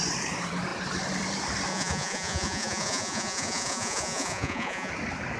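Fountain water splashing steadily into its basin, growing a little softer about four and a half seconds in.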